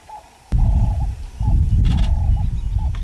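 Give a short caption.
Lion cubs growling and grunting low over a zebra carcass.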